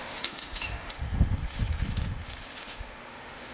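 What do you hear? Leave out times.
Hand work on a front suspension: scattered clicks and clinks of tools and parts being handled.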